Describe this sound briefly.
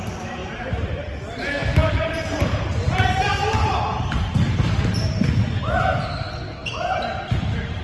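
Basketball being dribbled on a hardwood gym floor during a game, with repeated thuds, players' voices calling out, and the sound echoing around the large hall.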